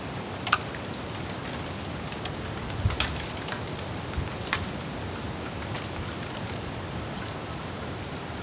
Soundscapes > Nature
ambience 1 day mountain winter snow
field recording on mountain daytime, recorded with zoom h6
winter, mountain